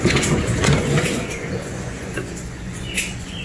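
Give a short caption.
Handling noises from a homemade pull-out laundry-basket frame on metal drawer slides.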